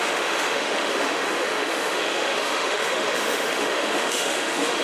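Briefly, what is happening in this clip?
Freight train cars rolling past at speed close by: a steady rush of wheels on rail with the clickety-clack of wheels over rail joints.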